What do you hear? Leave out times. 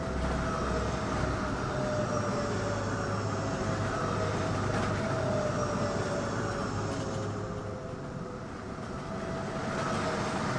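High-speed trains rushing past one after another, each pass carrying a whine that falls slowly in pitch. A low, even pulsing runs underneath.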